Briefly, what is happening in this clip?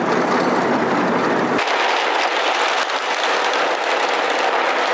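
A 12-inch gauge ride-on miniature train running along its track, heard from on board: a steady running noise with an occasional knock from the wheels.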